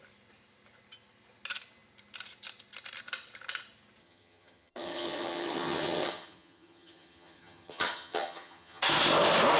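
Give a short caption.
Light clicks and handling taps while oil is poured into a metal flask.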